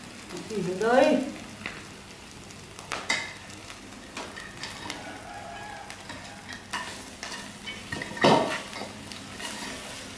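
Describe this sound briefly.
Food sizzling in a small metal pot as it is stirred and turned, utensils clicking and scraping against the pot over a steady frying hiss.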